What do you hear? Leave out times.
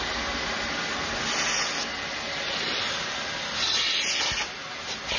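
Vacuum cleaner running, its crevice nozzle rubbing and scraping across cloth seat upholstery and carpet in short, irregular strokes.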